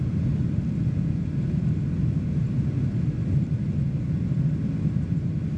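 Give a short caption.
Steady low rumble of a Boeing 737 Next Generation airliner's CFM56-7B engines and rushing airflow, heard from inside the cabin over the wing while the aircraft climbs after takeoff.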